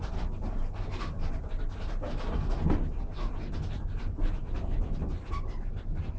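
Wipmolen drainage mill running at an easy pace, heard from inside the room at its base: a steady low rumble with irregular knocking and swishing from the turning machinery, broken by a brief dropout near the start.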